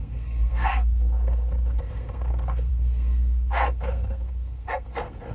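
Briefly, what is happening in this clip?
Flexible nib of a Waterman 52V fountain pen scratching across paper in a series of short, irregular strokes.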